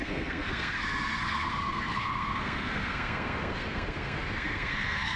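Onboard sound of an electric go-kart driven at speed: a high electric-motor whine that changes in pitch with speed, over a steady rush of tyre and track noise.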